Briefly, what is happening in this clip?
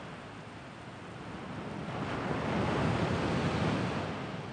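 Sea waves breaking on a sandy beach, with wind.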